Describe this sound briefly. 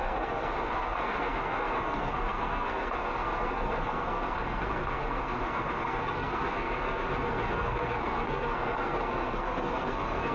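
Steady rumble and road noise of a car driving at speed, heard from inside the cabin, alongside a steam-hauled passenger train running on the adjacent track.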